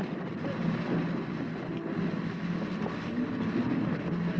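Crowd of men milling and shuffling about on foot, a steady low rumble of movement and indistinct murmur with no clear words.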